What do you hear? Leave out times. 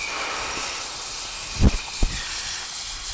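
Liquid nitrogen hissing as it boils off while being poured through a funnel into a plastic bottle.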